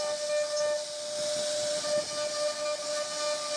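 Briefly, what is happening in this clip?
CNC router spindle running with a steady high whine while its bit cuts into a solid wood door panel, the cutting adding a continuous hiss.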